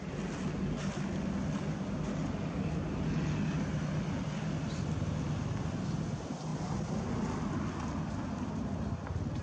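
Steady road traffic noise from passing vehicles, a continuous rushing sound with a low hum underneath.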